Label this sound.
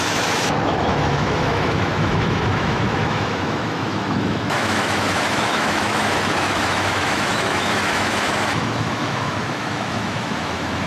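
fountain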